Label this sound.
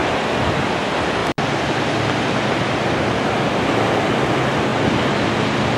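surf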